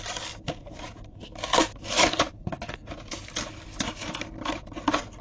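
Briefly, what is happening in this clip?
A Majorette toy-car blister pack being torn open by hand.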